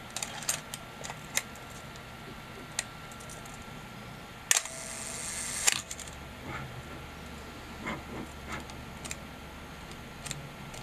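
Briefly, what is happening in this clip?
Handling sounds of a Canon TX 35 mm film SLR body.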